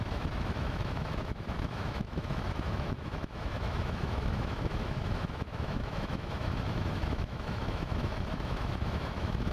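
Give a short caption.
Steady wind rush and buffeting on a hood-mounted camera's microphone while the car cruises at a constant speed, with engine and road noise underneath. The level stays even, with no revving.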